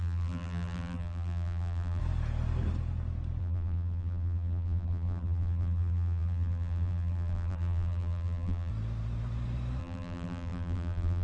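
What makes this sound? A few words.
motorcycle engine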